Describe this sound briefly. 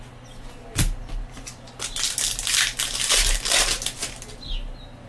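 A stack of trading cards handled and flicked through by hand.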